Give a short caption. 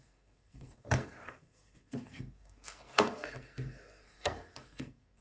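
Tarot cards being shuffled and handled on a table.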